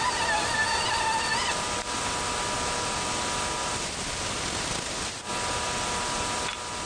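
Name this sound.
hiss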